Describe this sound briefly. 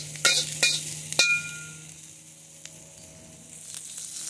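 Vegetables sizzling in a hot steel wok.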